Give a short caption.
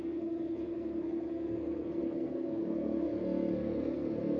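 Air compressor running with a steady hum while a gravity-feed spray gun hisses in long bursts as the trigger is pulled, laying the colour coat on motorcycle parts.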